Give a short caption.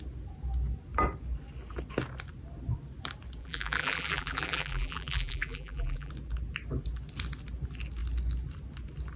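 Slime being squeezed by hand out of a plastic bag, with the bag crinkling and crumpling.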